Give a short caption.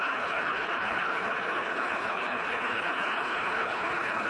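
Onboard sound systems of a pair of HO scale Broadway Limited Imports GE AC6000CW model locomotives playing the running sound of their sixteen-cylinder turbo diesels through small speakers: a steady engine drone with little bass.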